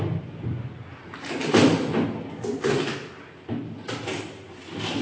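Plastic crisper drawer of a refrigerator being slid out and packing pieces lifted from it: a series of irregular plastic scrapes and knocks.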